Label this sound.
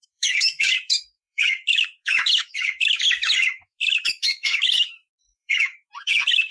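budgerigar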